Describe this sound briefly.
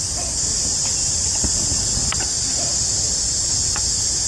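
Steady high-pitched drone of an insect chorus, unbroken throughout.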